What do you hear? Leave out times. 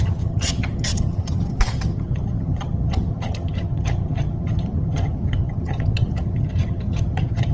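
Hand ratchet clicking in short irregular runs as a socket on an extension backs out a long AC compressor bracket bolt, over a steady low hum.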